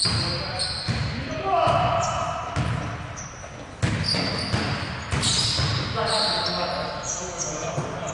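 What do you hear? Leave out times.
A basketball being dribbled on a hardwood gym floor, with repeated bounces, and sneakers squeaking as players move. Players shout and call out in short bursts. Everything echoes in the large gym.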